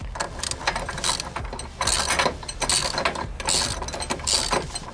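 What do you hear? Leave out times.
Socket ratchet wrench with a deep 9/16 socket clicking as it runs lock nuts down onto the steel U-bolts of a boat trailer guide-on bracket. The clicks come in short runs as the handle is swung back and forth.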